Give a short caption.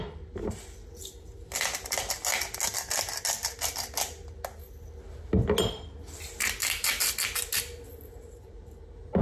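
Cooking sounds: a wooden spatula and utensils knocking against a frying pan and dishes.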